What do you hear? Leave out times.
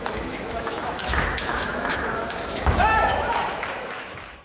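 Table tennis ball clicking sharply off bats and table in quick rallies, over the murmur of voices in a large hall.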